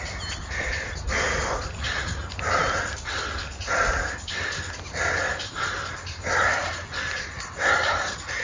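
A man breathing hard and rhythmically through his mouth, in and out about once a second, winded from the exertion of a long conditioning workout of squats and burpees.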